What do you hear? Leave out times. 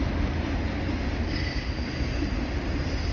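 Double-stack intermodal freight cars rolling over a stone arch bridge: a steady rumble of steel wheels on rail, with faint high wheel squeals a few times.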